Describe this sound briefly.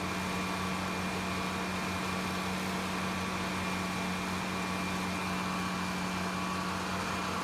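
Large circular-blade sawmill running steadily with an even low hum.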